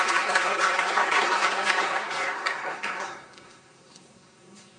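Audience applauding, a dense patter of clapping that dies away about three and a half seconds in.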